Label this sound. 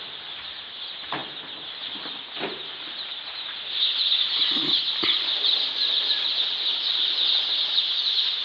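chicks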